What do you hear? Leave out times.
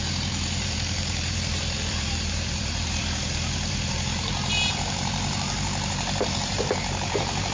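Steady engine drone with a low hum, growing gradually louder, from the pump engine on a moored sand barge that drives the red sand-pumping hose.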